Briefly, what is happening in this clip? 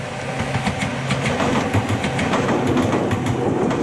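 Ohmi Railway set 101F, a two-car electric train, approaching and passing close by, its wheels clattering over the rail joints as it grows louder.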